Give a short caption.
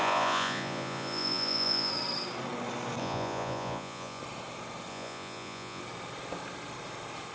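A Sherline mill's motor and spindle running steadily as a number 3 drill bit bores into an aluminium block.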